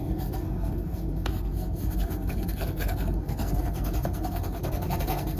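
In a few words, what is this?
paintbrush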